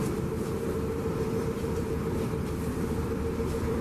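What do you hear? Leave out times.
LiAZ-5293.60 diesel city bus under way, heard from inside the cabin: steady engine and road noise with a low drone and a steady whine.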